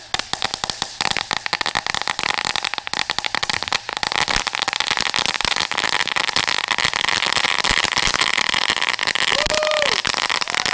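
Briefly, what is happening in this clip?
A crackling firework (a 'crackling crawfish') burning inside an upright tube.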